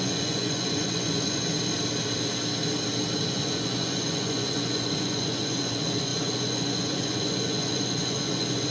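Propane-oxygen glassworking torch burning with a steady hiss while glass is heated in its flame.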